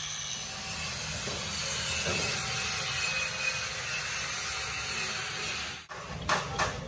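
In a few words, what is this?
power tool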